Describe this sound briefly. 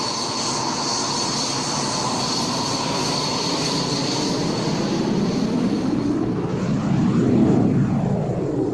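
Dassault Mirage 2000 jet engine, first loud on the runway with the jet nose-high.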